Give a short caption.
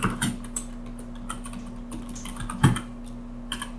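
Computer keyboard typing, faint: short runs of keystrokes with pauses between them.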